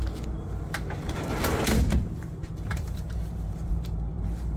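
A single sharp knock about two seconds in, like a wooden cabinet panel being shut, among small handling clicks over a steady low hum.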